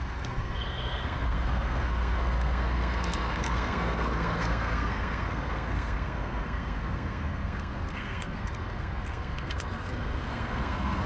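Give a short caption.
Street traffic: cars passing, a low rumble that swells and fades several times.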